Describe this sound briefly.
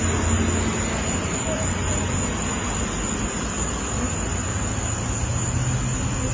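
Honey bee swarm buzzing as the cluster is brushed off a tree trunk and into a hive box, over a steady high-pitched whine and a low hum.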